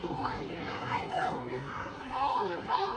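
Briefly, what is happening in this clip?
A group of children chattering and talking over one another, their voices overlapping so that no words stand out.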